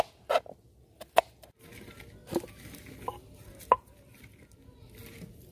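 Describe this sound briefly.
A stone roller rubbed back and forth on a stone grinding slab (shil-nora), grinding cumin seeds into paste.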